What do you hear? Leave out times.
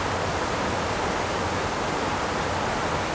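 Shallow creek water running over a stony riffle: a steady rushing and burbling.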